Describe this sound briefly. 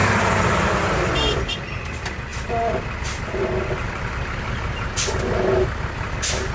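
A heavy diesel engine runs under load.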